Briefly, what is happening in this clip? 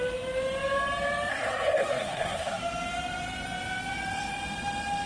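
Electric multiple unit pulling away, its traction motors giving a whine of several tones that rises steadily in pitch as the train gathers speed.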